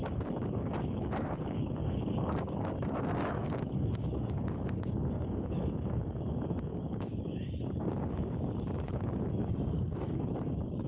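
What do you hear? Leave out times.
Wind buffeting a phone's microphone: a loud, steady low rumble, with a few faint knocks.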